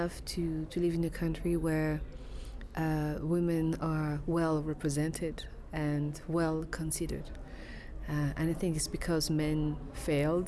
City Library, Hamm, Germany - My real name is Umulinga…
We are with the actor Carole Karemera from Kigali, Rwanda was recorded in Germany, in the city library of Hamm, the Heinrich-von-Kleist-Forum. Carole and her team of actors from the Ishyo Art Centre had come to town for a week as guests of the Helios Children Theatre and the “hellwach” (bright-awake) 6th International Theatre Festival for young audiences. Here Carole begins to tell her story… my real name is Umulinga…